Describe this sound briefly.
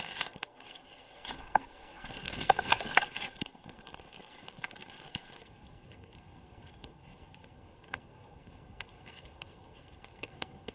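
A knife scraping shavings off a split stick onto a strip of bark.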